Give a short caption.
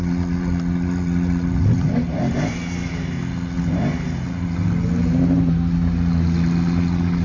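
Sports car engines running at low speed, a steady low engine note with short revs that rise and fall several times.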